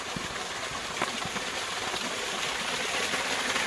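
Artesian well water pouring from the spouts of a stone fountain and splashing into its pools, a steady rushing hiss that grows louder as it comes closer.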